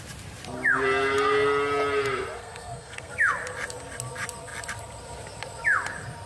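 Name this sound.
cow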